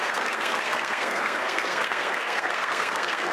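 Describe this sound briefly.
Banquet audience applauding steadily.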